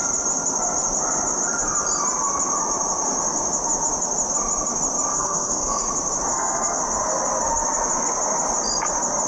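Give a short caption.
Insects trilling in a steady high-pitched chorus, over a faint wash of woodland background noise.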